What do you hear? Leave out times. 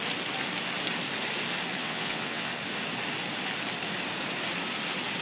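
Dozens of water jets from a ground-level plaza fountain spraying up and splashing down onto wet paving, a steady rushing hiss.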